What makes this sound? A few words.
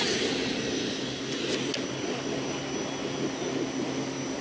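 engine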